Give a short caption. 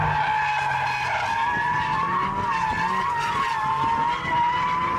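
Porsche 718 Cayman GT4 RS's 4.0-litre flat-six engine revving hard on track, with sustained tyre squeal as the car slides through corners. It starts with two short runs that build and cut off abruptly.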